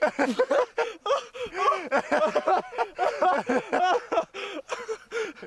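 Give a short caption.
Hard laughter in rapid gasping bursts, one after another, with sharp breathy intakes between them.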